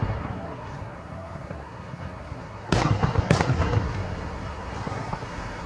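Aerial firework shells bursting: two sharp bangs about half a second apart near the middle, each trailing off in a long echo, after the fading tail of an earlier burst.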